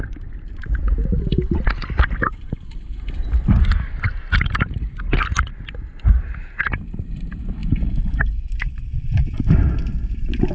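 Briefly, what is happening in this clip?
Underwater water noise heard close up through a camera housing: churning and gurgling water with many irregular knocks and clicks as a large speared fish thrashes and is handled against the camera.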